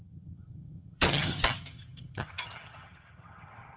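A single suppressed rifle shot from a 6mm ARC rifle about a second in. Its report rolls away as an echo over the next two seconds, with a fainter knock about a second after the shot and a sharp click at the very end.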